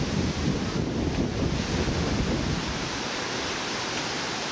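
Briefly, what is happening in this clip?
Wind buffeting the microphone.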